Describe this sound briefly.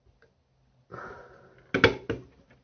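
Light clicks and a brief scrape as an LED floodlight's diffuser panel is prised out of its housing with tweezers.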